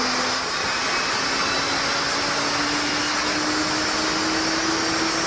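A motor vehicle running under a steady loud rush of noise, its engine note dipping out briefly near the start and then rising slowly in pitch.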